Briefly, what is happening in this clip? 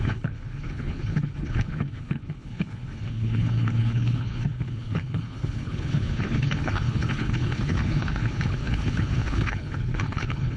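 Unimog 404 fire engine's petrol straight-six engine running under load while driving, heard inside the cab, with the cab rattling.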